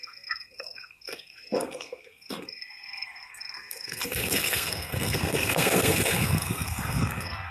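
Crickets chirping in a steady pulsing rhythm, with a few faint knocks in the first half. From about halfway a loud, rough rushing noise sets in and lasts until near the end.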